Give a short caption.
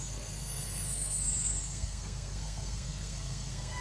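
Outdoor background with a steady low rumble.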